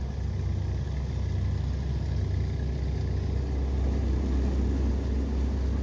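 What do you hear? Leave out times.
Avtar multicrop thresher running at working speed, driven by a tractor: a loud, steady mechanical drone of engine and threshing drum.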